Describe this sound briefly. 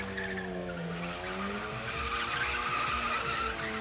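Lada saloon doing burnout donuts.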